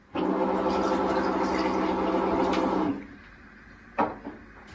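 Water running for about three seconds with a steady hum under it, starting and stopping abruptly. A couple of short clicks follow about four seconds in.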